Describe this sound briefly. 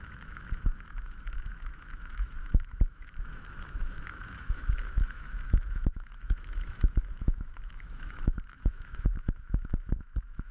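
Skiing heard from a wide-angle action camera: wind buffeting the microphone and skis sliding over snow in a steady rushing noise, with frequent small knocks and thumps as the skis ride over bumps.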